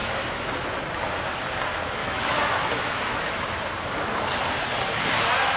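Ice hockey rink ambience during play: a steady hiss of skates on the ice, with faint shouts from players and spectators near the end.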